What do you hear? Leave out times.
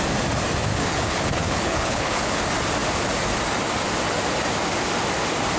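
Jet fountain spraying and splashing into its basin.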